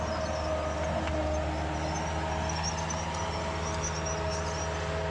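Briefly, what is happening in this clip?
Engine of an earth-moving machine running steadily under work, with a wavering whine above the low engine note.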